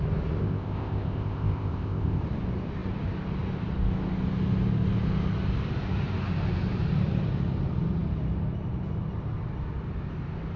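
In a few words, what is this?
engine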